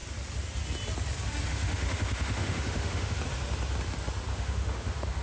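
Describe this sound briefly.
Auto-rickshaw engines running as they drive through a flooded street, tyres splashing and throwing up water, under a steady hiss of heavy rain.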